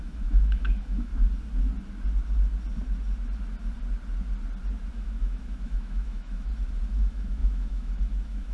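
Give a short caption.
A 2007 Jeep Wrangler JK Unlimited's 3.8-litre V6 and drivetrain crawling through a creek, heard as a heavy, steady low rumble.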